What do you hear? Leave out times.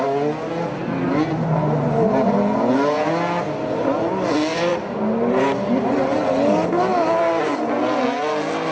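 Drift cars' engines revving hard and rising and falling in pitch again and again as the throttle is worked through the drift, with tyre screech in places.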